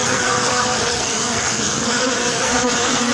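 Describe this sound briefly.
Honeybees buzzing at the hive entrance: a steady hum with brief louder swells as single bees fly close past, several times.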